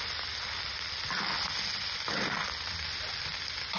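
Minced rat meat and shredded pickled bamboo shoots sizzling in a metal wok. A metal spatula scrapes against the pan three times as it stirs.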